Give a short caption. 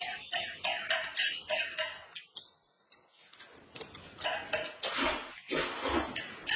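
Noisy eating at the table: slurping and mouth smacking over noodle soup, in a fast, irregular run of wet clicks and smacks.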